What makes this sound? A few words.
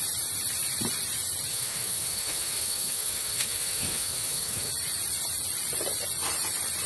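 insects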